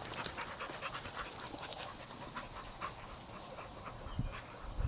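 Norwegian Elkhounds panting as they rest after a hike. A louder low rumble comes in near the end.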